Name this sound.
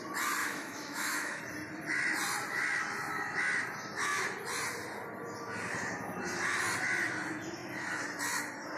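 bird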